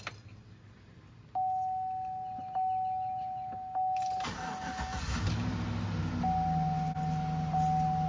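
2007 Chevrolet Silverado starting up from inside the cab. Keys jangle in the ignition, then the dash warning chime dings about once a second. About four and a half seconds in, the engine cranks, catches, flares briefly and settles into a steady idle while the chime carries on.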